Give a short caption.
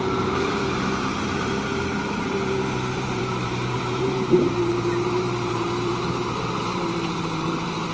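Kubota M6040SU tractor's four-cylinder diesel engine running steadily under load as its rotary tiller churns a flooded rice paddy.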